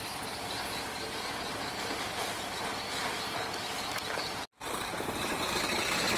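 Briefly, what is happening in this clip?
Heavy logging trucks loaded with timber running along a dirt road, their diesel engines and loads making a steady rumble.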